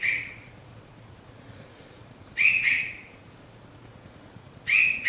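Newly fledged red-vented bulbul chick calling: three calls about two and a half seconds apart, each a quick pair of notes.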